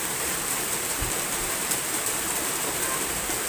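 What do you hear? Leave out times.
Steady rain falling, a dense even hiss dotted with the ticks of individual drops striking nearby surfaces.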